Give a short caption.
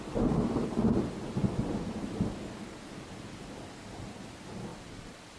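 Steady hiss of falling rain.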